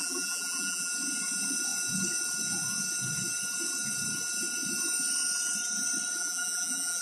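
Retrofit CNC milling machine running a part program: a steady high whine with evenly spaced overtones over an uneven, fluttering lower noise of the cut.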